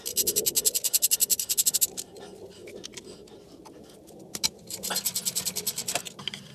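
Socket ratchet clicking rapidly as it is worked back and forth to undo a brake caliper guide-pin bolt. There are two runs of fast clicking, one of about two seconds at the start and a shorter one about four and a half seconds in, with a few single clicks between.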